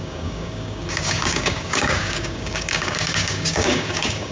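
Plastic ice cream tub and its lid being handled and pried open: scattered light plastic clicks and knocks, a handful over a few seconds.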